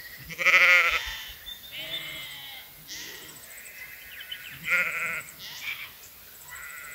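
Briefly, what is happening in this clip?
Sheep bleating.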